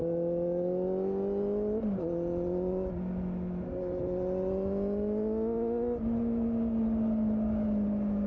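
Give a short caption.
Kawasaki Z800 inline-four motorcycle engine and exhaust under way.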